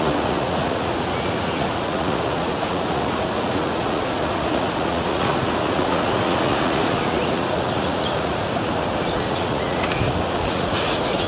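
Steady wind noise buffeting the microphone, with a few faint clicks near the end.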